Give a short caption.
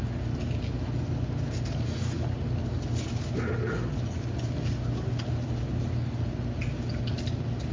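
Steady low hum of the room, with scattered faint clicks and rustles over it.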